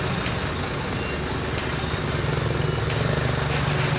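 Close street traffic: a steady low engine rumble that grows louder in the second half, from a dump truck and a motorcycle tricycle passing by.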